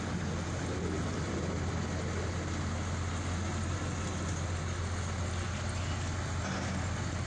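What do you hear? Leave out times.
Motor grader's diesel engine running steadily under load as the grader spreads and levels gravel with its blade: a continuous low drone with noise over it.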